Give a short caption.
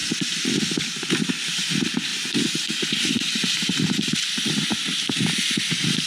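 Footsteps crunching through snow at a walking pace, soft thuds with a crisp crackle on each step.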